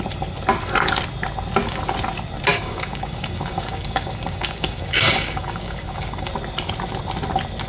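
Coconut-milk stew of squash, yardlong beans and shrimp simmering with small bubbling pops in a pan, stirred with a wooden spatula. A little past halfway, the spatula makes one louder scrape against the pan.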